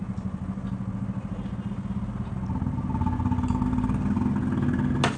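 A steady engine-like hum whose pitch rises a little about halfway through, then stops abruptly with a short sharp noise near the end.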